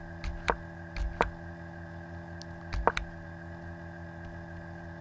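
A handful of sharp computer clicks, a pair of them close together about three seconds in, over a steady low electrical hum. The clicks step a chess replay forward move by move.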